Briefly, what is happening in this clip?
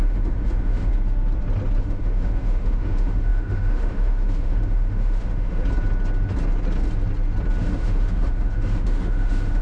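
Sany SY35U mini excavator's diesel engine running steadily as the machine works, with a thin high whine that comes and goes.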